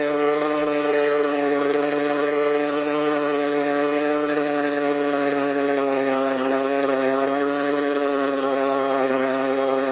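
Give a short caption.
Chicago Electric 18-volt cordless 1/2-inch hammer drill running continuously for nearly half a minute, driving a masonry bit under heavy pressure.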